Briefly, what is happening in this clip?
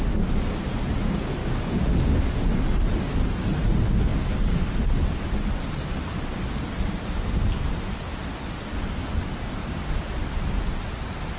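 Steady rain with rolling thunder.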